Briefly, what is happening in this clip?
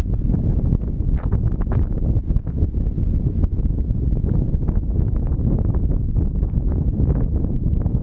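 Wind buffeting the camera microphone: a loud, steady low rumble with brief gusty flutters throughout.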